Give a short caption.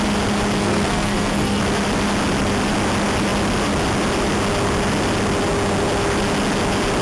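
Wind rushing past a Multiplex Cularis electric glider's onboard camera as it glides with the motor off.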